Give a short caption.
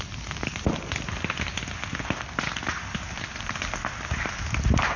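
Burning bamboo and dry leaf litter crackling with many irregular sharp pops, over a steady hiss of water spraying from a garden hose onto the fire.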